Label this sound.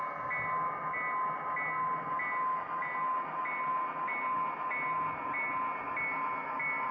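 model train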